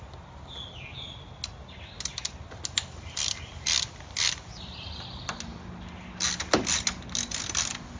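Socket ratchet wrench clicking in quick bursts as it turns the 8 mm bolts holding a Nissan 240sx distributor cap, with one louder knock about two-thirds of the way through.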